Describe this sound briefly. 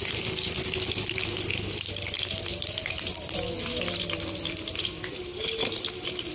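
Fish frying in hot oil in a wok.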